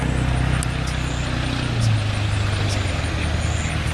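A steady low mechanical hum, shifting slightly in pitch about two seconds in, with a few faint clicks.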